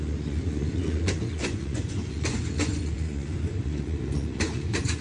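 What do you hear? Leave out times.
Passenger train coaches rolling past: a steady low rumble with many sharp, irregular clacks of the wheels on the track.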